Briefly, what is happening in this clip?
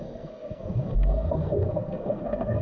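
Underwater ambience: a steady, muffled water rush with gurgles and occasional low thumps.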